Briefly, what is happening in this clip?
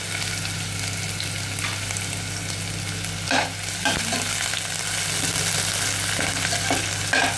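Chopped onion, garlic and ginger sautéing in hot oil in a stainless steel pot: a steady sizzle, with a spatula stirring and now and then clinking sharply against the pot. A steady low hum runs underneath.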